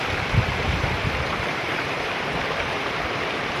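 River water flowing steadily over rocks, an even rushing hiss, with a brief low thump about half a second in.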